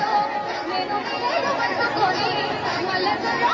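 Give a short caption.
A large crowd of children chattering, many voices talking over one another at once.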